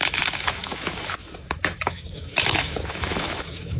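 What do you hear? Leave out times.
Blocks of dyed gym chalk crushed and crumbled by hand: a continuous run of dry, crisp crunches and crackles, irregular and sharp, as the blocks snap and break down into powder.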